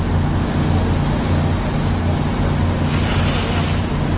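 Fire truck's engine running steadily with a deep, continuous rumble, with a short hiss about three seconds in.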